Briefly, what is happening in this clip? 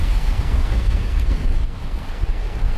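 Strong gusty storm wind buffeting the microphone in a constant low rumble, over a steady hiss of rain and wet pavement.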